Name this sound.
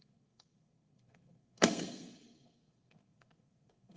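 punch-down tool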